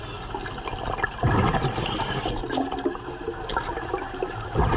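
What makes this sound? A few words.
diver bubbles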